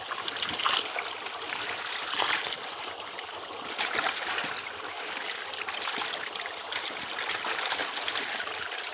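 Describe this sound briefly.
Water splashing and trickling in a tilapia pond.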